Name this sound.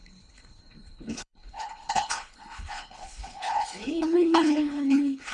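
dishes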